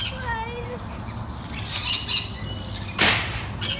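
Rainbow lorikeets feeding on nectar from a hand-held cup, giving short high chirps, then one loud harsh burst a little past three seconds in.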